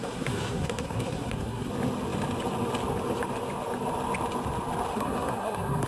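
Steady rushing and rumbling of wind across the microphone.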